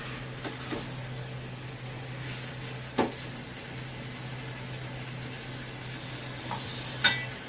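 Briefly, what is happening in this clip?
Wooden spatula stirring food in a pot on a gas stove.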